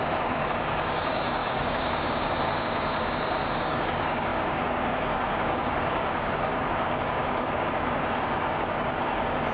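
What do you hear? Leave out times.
Brossel ES401 catenary-maintenance railcar standing with its engine running steadily, heard from down at the bogie.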